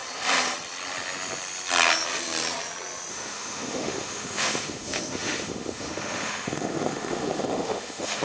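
Electric RC helicopter (Align T-Rex 500 EFL Pro) in flight: a steady high whine from its motor and rotor, with several brief loud surges of rotor noise as it manoeuvres.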